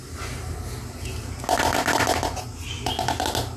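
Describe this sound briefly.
Small plastic toy kitchen pieces handled and shifted on a cloth-covered surface: short bursts of light plastic clattering and rustling, several times, with quiet in between.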